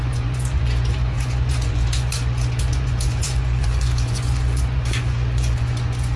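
Small gum packs being unwrapped by hand: irregular light crinkles and crackles of the wrappers, over a steady low hum.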